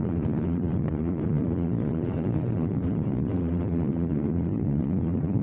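Steady wind rush buffeting the microphone on a moving vehicle, mixed with road and engine noise.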